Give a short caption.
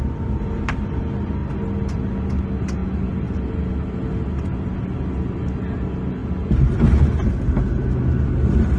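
Cabin noise of a Bombardier CRJ-200 landing: a steady rumble of its rear-mounted engines and the airflow.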